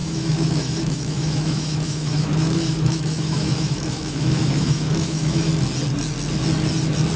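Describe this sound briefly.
Steady hum of a trolling boat's engine running at low speed, under a constant hiss of wind and water.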